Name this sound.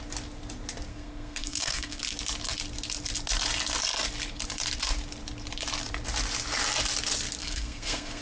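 card pack wrapper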